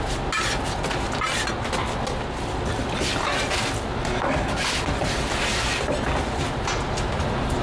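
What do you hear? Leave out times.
Metal spatula scraping and clacking against a steel griddle at irregular intervals as hotteok are turned, over a steady low background noise.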